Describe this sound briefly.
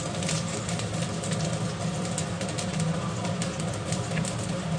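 Eggplant slices topped with minced fish frying in oil in a pan, sizzling and crackling.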